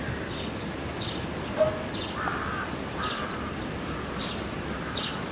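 Birds calling: short calls repeating about once a second over steady background noise, with a brief knock about one and a half seconds in.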